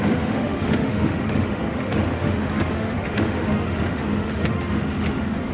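Baseball stadium crowd: a steady din of many voices, with scattered sharp claps throughout.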